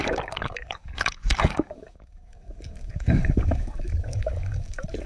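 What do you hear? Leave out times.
Water sloshing and gurgling heard underwater through a submerged camera's housing, with a steady low rumble and scattered sharp knocks and clunks.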